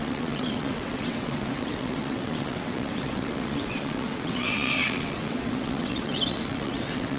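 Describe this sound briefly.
Juvenile Australian magpie begging.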